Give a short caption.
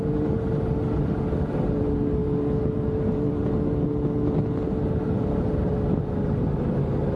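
Motorcycle engine running at a steady cruise, its pitch drifting slowly up and down, under heavy wind and road noise on the bike-mounted microphone.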